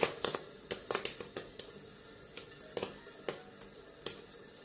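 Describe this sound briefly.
Popcorn machine kettle full of corn popping and crackling.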